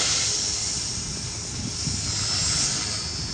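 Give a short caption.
Align T-REX 450 Pro electric RC helicopter in flight: a high, steady whine from its brushless motor, gears and rotor, held at one pitch by the ESC governor.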